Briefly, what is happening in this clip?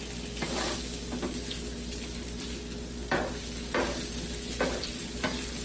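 Meat frying in garlic butter on a Blackstone 22-inch E-Series electric griddle, with a steady sizzle.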